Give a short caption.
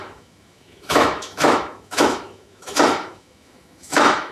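Knife chopping down onto a cutting board in slow, separate strokes: around seventeen sharp knocks, some in quick pairs, each dying away quickly.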